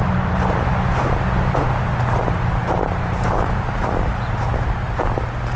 Carpenter Ave, Newburgh, NY, USA - Walking Downing Park
Morning walk through Downing Park in the snow on my way to the grocery store. Zoom F1 w/ XYH-6 Stereo Mic
New York, United States, 29 January 2021, 09:40